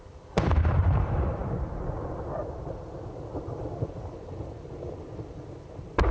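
Aerial firework shells bursting: a sharp boom about half a second in, then a long low rumble of echoes rolling away, and another boom followed by a smaller crack near the end.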